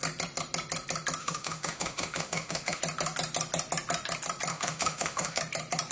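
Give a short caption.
Eggs being beaten in a bowl with a utensil.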